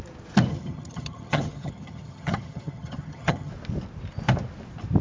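Wooden cannon carriage being levered forward with handspikes across a wooden platform, a sharp knock about once a second, six in all, as each heave shifts the carriage.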